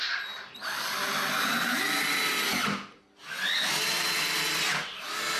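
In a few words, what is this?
cordless drill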